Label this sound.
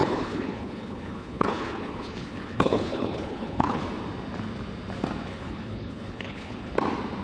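tennis ball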